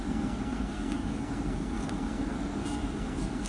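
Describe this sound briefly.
Steady low background hum, with a few faint small ticks from a needle and yarn being handled.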